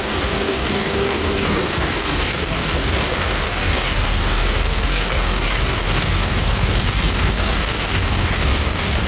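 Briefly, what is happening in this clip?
Steady heavy rain falling and spattering on hard surfaces, a dense even hiss.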